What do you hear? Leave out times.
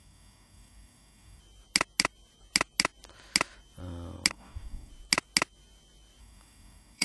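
Computer mouse clicking, about twenty sharp clicks at an irregular pace, several in quick pairs.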